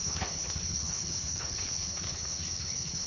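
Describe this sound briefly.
Amazon rainforest insect chorus: a steady, shrill, high-pitched drone, with scattered faint clicks and ticks.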